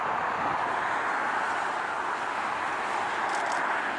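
Steady, even jet-engine roar of aircraft at the airfield, with no distinct events.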